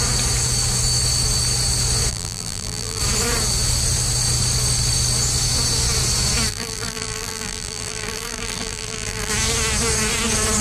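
Tropical rainforest insect chorus: several steady high-pitched drones over a low hum. A wavering, warbling sound joins in about halfway through.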